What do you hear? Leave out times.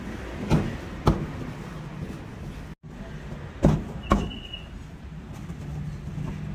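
Meat cleaver chopping roast duck on a thick wooden chopping block: about six sharp chops, irregularly spaced, over a steady hum of street traffic.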